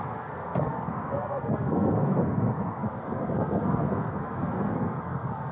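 A single sharp knock just under half a second in, then a Dodge Charger's engine running as the car pulls away slowly, its low rumble growing about one and a half seconds in.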